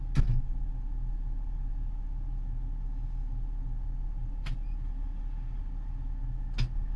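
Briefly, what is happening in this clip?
Fire engine's diesel engine idling, heard from inside the cab: a steady low drone with a steady hum above it. Occasional sharp clicks and knocks come through it.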